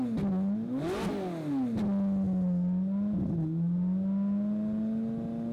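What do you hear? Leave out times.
Ferrari 458 Italia's 4.5-litre flat-plane-crank V8 revved while stationary through a catless downpipe and valved Fi Exhaust muffler with the valves closed.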